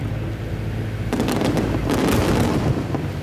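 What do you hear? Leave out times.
Aerial firework shells bursting.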